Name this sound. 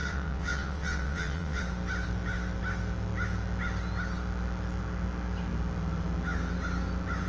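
crow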